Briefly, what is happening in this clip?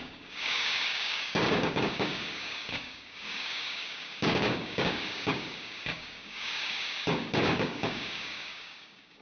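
Firework cake (100-shot Z-shape time rain coconut with multi strobe) firing shot after shot.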